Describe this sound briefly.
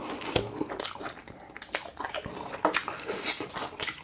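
Close-miked chewing of crispy fried chicken and pickled radish: dense crackling crunches of the fried batter with wet mouth sounds, in a few louder bouts.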